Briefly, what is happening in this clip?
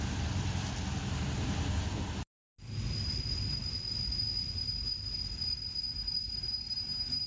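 Local passenger train running on the rails, heard through an open coach window: a steady, loud low rumble of wheels and coach.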